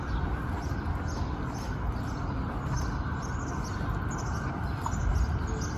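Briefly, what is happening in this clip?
Street ambience: road traffic rumbling.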